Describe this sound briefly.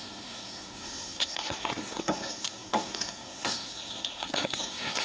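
Footsteps crunching through dry leaf litter close to the microphone.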